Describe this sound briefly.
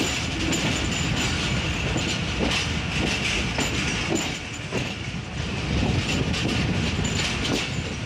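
Jaffar Express passenger train running at speed, heard from on board by an open door or window: a steady rumble and rushing noise with wheels clacking over rail joints.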